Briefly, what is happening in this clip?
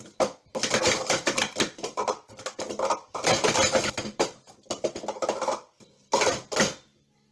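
Hard plastic sport-stacking cups clattering in quick runs of clicks and clacks as they are stacked up and down at speed.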